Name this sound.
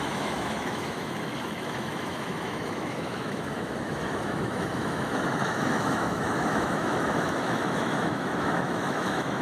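waves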